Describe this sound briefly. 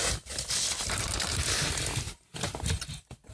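Irregular rustling, scraping and clicking of plastic parts being handled and shifted, in several stretches broken by short gaps.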